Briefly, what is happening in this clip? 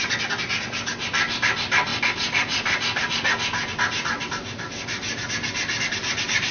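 A paint marker's tip scrubbing quickly back and forth on canvas, coloring in an area, in long scratchy stretches with brief pauses.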